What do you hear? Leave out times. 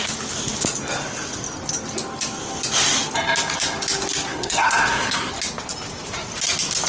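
Dog claws clicking and scratching in quick, irregular runs as an excited dog dances about.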